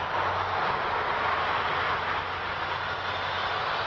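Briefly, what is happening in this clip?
A car driving past on the road.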